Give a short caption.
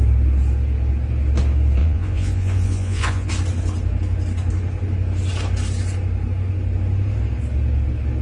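Brief rustles of paper and sticker sheets being handled.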